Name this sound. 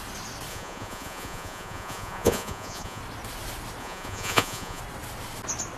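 ambience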